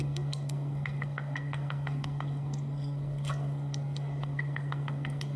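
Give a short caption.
Fish sauce poured spoonful by spoonful from a metal spoon into a glass bowl of lime juice: a scatter of light drips and small ticks in short runs. A steady low hum sits under it throughout.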